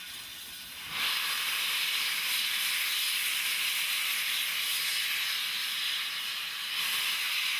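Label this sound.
steam locomotive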